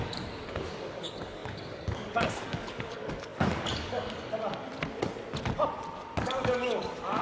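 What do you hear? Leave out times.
Handballs bouncing and smacking on a wooden sports-hall floor as players dribble and run a drill.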